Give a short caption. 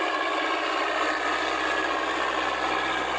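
Tractor diesel engine running under load, with the steady clanking and rattling of a crawler-track rotary attachment churning through flooded paddy mud.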